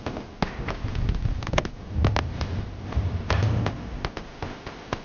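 Irregular sharp taps and clicks of sun conures and budgies pecking and climbing on a metal wire cage as they feed on greens, over a low rumble.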